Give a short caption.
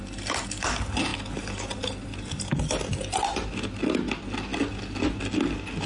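Hard ice being bitten and chewed close to the microphone.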